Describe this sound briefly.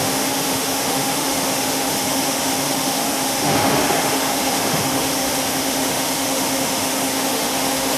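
Steady hum and hiss of running machine-shop equipment, with several constant tones under an even rush of noise.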